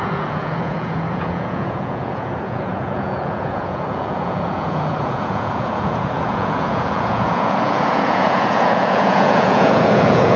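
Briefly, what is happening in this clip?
Airbus A330 freighter on final approach, the steady rush and rumble of its twin jet engines growing louder as it comes in toward the runway.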